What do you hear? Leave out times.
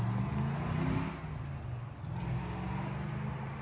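A motor vehicle engine accelerating.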